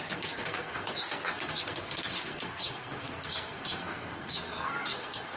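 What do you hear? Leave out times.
Birds chirping.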